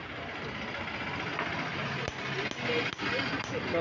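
A hammer strikes metal parts of a Changfa R190 single-cylinder diesel engine under repair. It lands about six sharp metallic knocks, starting about one and a half seconds in, roughly two a second and unevenly spaced.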